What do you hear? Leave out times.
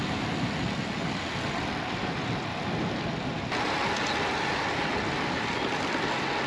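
Steady rush of wind and road noise on the microphone of a camera moving along with cyclists.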